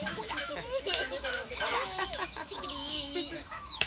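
Chickens clucking as a rooster is hand-fed, with voices mixed in.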